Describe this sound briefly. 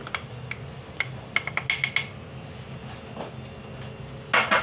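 Metal spoon clinking against glass bowls while cornflour is spooned into a bowl of flour.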